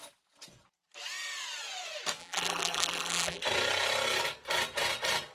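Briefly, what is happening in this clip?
Cordless drill driving screws into wooden trailer boards.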